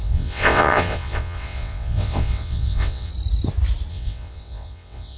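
A bundle of cut wooden poles dropped onto grassy ground, clattering together about a second in, then a few lighter knocks as the poles settle. Birds chirp faintly.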